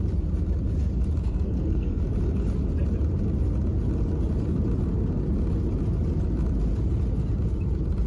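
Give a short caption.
Loud, steady rumble inside the cabin of an Airbus A320-200 rolling down the runway just after landing: its engines and landing gear on the runway surface.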